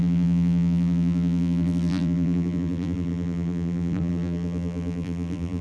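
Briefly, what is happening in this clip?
Ford Mustang Boss 302's 5.0-litre V8 idling through its exhaust, in several spliced takes.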